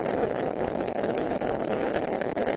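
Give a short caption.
Honda NTV600 motorcycle's V-twin engine running at a steady cruise, mixed with wind rushing over the microphone at road speed.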